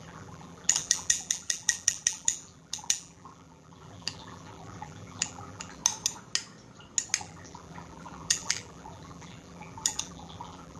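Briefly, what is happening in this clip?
A utensil clinking against the side of a bowl while a thickening gel base for homemade aloe vera gel is stirred.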